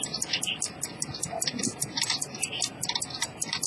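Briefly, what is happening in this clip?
Mechanical pocket watch movement ticking.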